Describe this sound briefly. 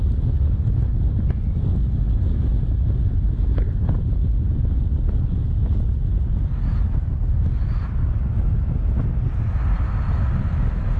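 Steady, loud wind rush on an outside-mounted microphone on a moving Volvo 780 semi truck, over the low rumble of the truck and its tyres on a snowy road.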